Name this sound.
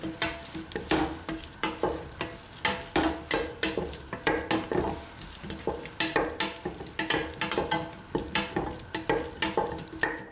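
spatula stirring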